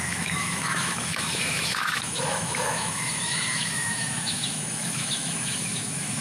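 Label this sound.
animal calls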